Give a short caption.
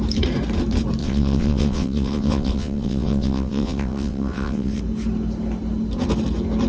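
Pen scratching on paper as words are written by hand, in quick irregular strokes, over a faint steady low hum.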